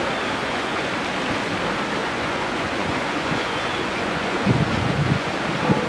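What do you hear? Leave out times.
Steady rush of running water.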